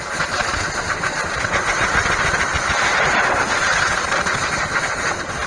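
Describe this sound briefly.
Compressed-air blow gun blasting air through a brushcutter's clogged air filter to blow the dirt out.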